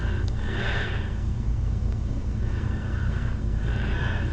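A person breathing slowly and audibly close to the microphone, four or five soft breaths, over a low steady hum, with a single sharp click near the end.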